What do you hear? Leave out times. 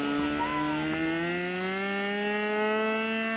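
The RC airplane's Evolution .46 two-stroke glow engine runs at full throttle on the takeoff run.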